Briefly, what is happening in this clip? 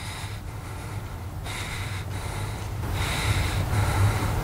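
A man panting.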